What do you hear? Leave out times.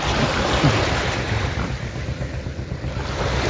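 Small waves breaking and washing up over sand at the water's edge.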